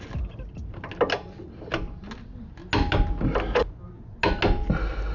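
Hand tools and brake hardware clicking and clinking as a brake caliper and brake line are fitted: a few sharp separate clicks, two of them close pairs, about three and four and a half seconds in.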